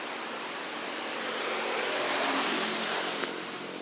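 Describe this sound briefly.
A motor vehicle passing.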